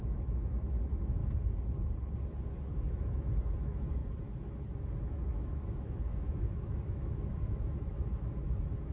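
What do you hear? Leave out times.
Steady low rumble of a car's tyres and engine heard from inside the cabin while driving along an expressway, with a faint hum over it.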